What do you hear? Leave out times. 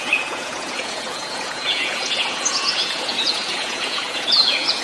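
Small birds chirping over a steady background hiss.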